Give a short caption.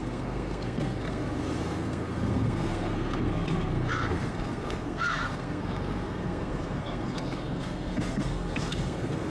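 Steady low hum of an idling car engine.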